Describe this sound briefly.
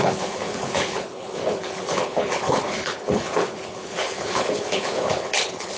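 Cardboard packaging and bubble wrap rustling and crinkling in irregular little crackles as a mug is worked out of its box by hand.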